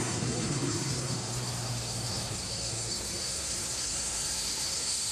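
Electric RC helicopter flying and then hovering low over the ground: a steady rotor whir with a constant high-pitched motor whine. The low whir dips briefly about halfway through, then returns.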